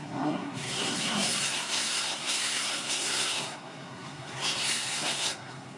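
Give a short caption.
Block ice being shaved in an ice-shaving machine, the blade rasping on the ice. It comes in three bursts.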